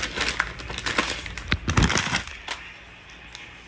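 Rapid clicks, knocks and clatter of small hard objects being handled. Dense for the first two and a half seconds, with the loudest knocks about two seconds in, then dying down to a few faint ticks.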